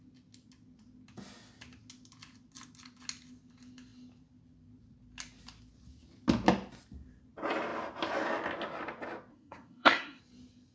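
Hands handling a small 3D-printed plastic thread adapter and an airsoft Glock pistol on a tabletop: scattered light plastic clicks, a knock about six seconds in, a couple of seconds of scraping, then one sharp click.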